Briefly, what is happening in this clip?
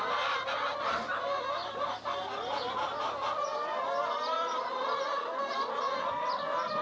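A flock of brown laying hens clucking and calling over one another at feeding time, a continuous overlapping chorus of squawks and clucks.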